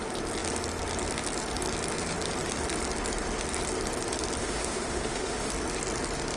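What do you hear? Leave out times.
A thin stream of hot water poured slowly and steadily from a drip kettle onto coffee grounds in a paper filter during a hand-drip pour-over, a steady soft trickle. A faint low hum comes and goes a few times.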